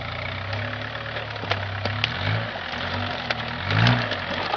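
Homemade 4x4 ATV's 1.6-litre diesel engine running under load and revving up twice, hardest about four seconds in, while branches crack sharply under the wheels.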